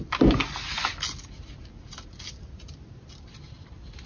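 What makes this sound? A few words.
paper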